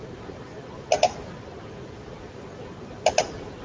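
Computer mouse clicks: two quick double clicks about two seconds apart, with a quiet room between them.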